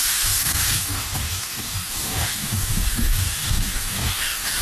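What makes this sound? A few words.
sprayer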